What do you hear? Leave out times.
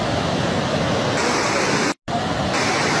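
Muddy floodwater rushing through village streets: a loud, steady rush of moving water.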